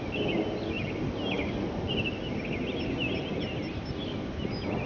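Wind buffeting the microphone with a steady low rumble, while birds chirp repeatedly in quick, short calls throughout.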